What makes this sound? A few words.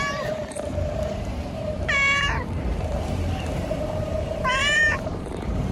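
cat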